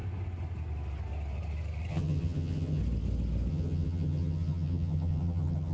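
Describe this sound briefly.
Pickup truck engine idling with a loud, deep, steady rumble.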